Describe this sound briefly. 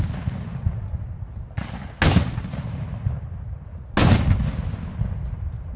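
Civil War muzzle-loading field cannons fired one after another with black-powder charges.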